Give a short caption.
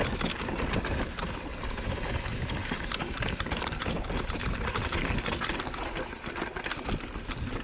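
Mountain bike descending a rocky downhill trail: tyres crunching and clattering over loose stones, the bike rattling with many small knocks, and wind buffeting the microphone in a steady low rumble.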